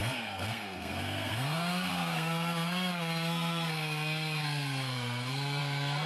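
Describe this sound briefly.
Old two-stroke chainsaw revving up and cutting wood, running under load with its pitch wavering as the chain bites.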